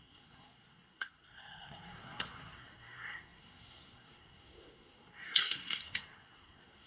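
Metal screw lid twisted off a glass jar with a click or two, then light knocks as the lid and a plastic strainer basket are set down on a plastic-covered table, the loudest knocks about five and a half seconds in. Faint bird calls in the background.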